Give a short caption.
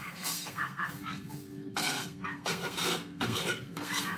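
Steady hum of a small engine running, with a quick series of short, sharp clattering or scraping noises over it.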